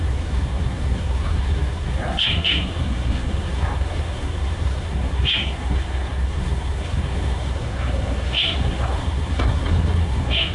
杉福村, Hsiao Liouciou Island - In the old house
Birds singing, In the old house
Zoom H2n MS +XY
Pingtung County, Taiwan